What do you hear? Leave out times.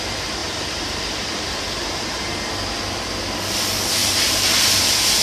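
Okamoto PRG8DXNC CNC ring grinder running its automatic cycle: a steady machine noise from the spinning magnetic table, grinding wheel spindle and coolant system.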